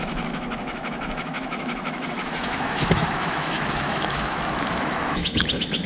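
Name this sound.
dog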